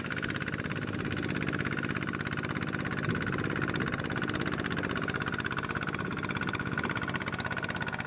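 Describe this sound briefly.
Single-cylinder diesel engine of a two-wheel walking tractor running steadily under load, with a rapid even firing beat, as it hauls a loaded trailer through mud.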